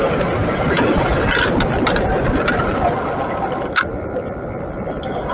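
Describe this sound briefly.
Riding noise picked up by an action camera mounted on a moving e-bike: a steady rumble of wind and road, with scattered sharp clicks and knocks from the bike and mount.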